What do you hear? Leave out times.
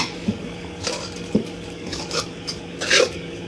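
Steel spoon scraping and clinking against a steel kadai while cooked tomato is scooped out.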